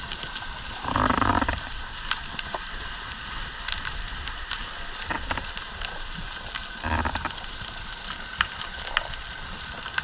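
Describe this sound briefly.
Underwater ambience: a dense, steady crackle of countless tiny clicks from snapping shrimp on the reef.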